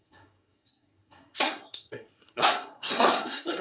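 A man bursts into loud laughter near the end. Before it come two sharp, loud bursts about a second apart.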